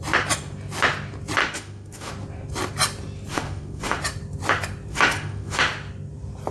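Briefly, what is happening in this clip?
Chef's knife chopping peeled luffa (ridged gourd) into chunks on a wooden cutting board.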